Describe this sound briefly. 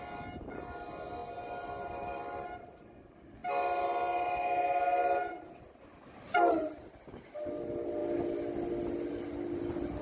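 Commuter train's air horn sounding long, long, short, long as the train approaches and passes at speed. The short blast slides down in pitch and the final long blast is lower as the train goes by, with wheel and rail rumble building underneath.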